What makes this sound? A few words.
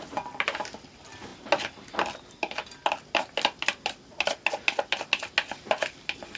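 cooking pot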